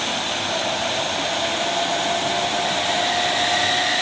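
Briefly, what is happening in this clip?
TUSAŞ MMU fighter's twin General Electric F110 turbofan engines running with a loud jet rush.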